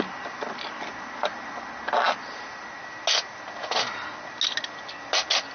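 Scattered sharp clicks and short scrapes, about seven in all and one slightly longer, from a screwdriver and hands working at the old RV water heater's metal fittings and compartment.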